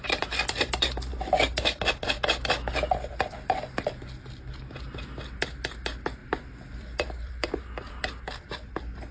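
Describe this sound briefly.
A stir stick scraping and clicking against a plastic mixing cup and a silicone mold as resin is worked out of the cup.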